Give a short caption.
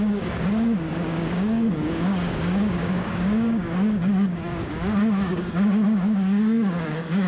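Two-stroke KTM 125 dirt bike engine revving hard under load on a rough hill trail, its pitch rising and falling again and again as the throttle is worked.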